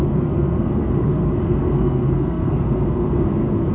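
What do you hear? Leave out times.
Steady in-flight cabin noise of a Boeing 737-800 heard from a window seat beside the wing: the deep drone of its CFM56-7B turbofan engines and the rush of airflow past the fuselage, with a faint steady high whine.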